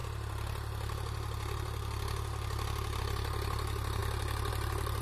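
Sonalika DI 745's 50 HP three-cylinder diesel engine running steadily under load as the tractor pulls a nine-tine cultivator through wet soil. It grows slightly louder as the tractor draws near.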